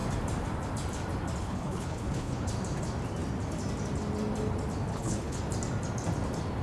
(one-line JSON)
{"title": "Narbonne (Central bus station), Narbonne, France - It happens when a train passes", "date": "2021-12-24 10:05:00", "description": "train, city noise in the background\nCaptation Zoom H4N", "latitude": "43.19", "longitude": "3.00", "altitude": "14", "timezone": "Europe/Paris"}